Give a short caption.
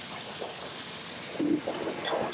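Butter and meat juices sizzling steadily in a frying pan around a seared roe deer loin with garlic and herbs.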